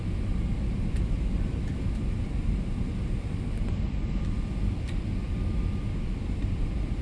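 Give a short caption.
Steady low rumble of an airliner's passenger cabin in flight on approach to landing: engine and airflow noise.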